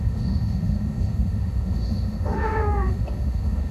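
A cat gives one meow, under a second long, about halfway through, over a steady low rumble.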